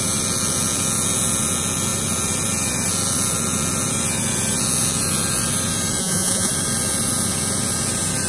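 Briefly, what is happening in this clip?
Cordless electric hair trimmer running with a steady, unbroken buzz as it is drawn over the scalp, cutting short hair.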